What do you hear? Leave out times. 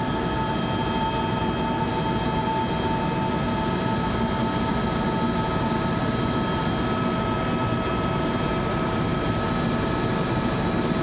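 Helicopter in flight heard from inside its cabin: a steady engine-and-rotor drone with several constant whining tones on top.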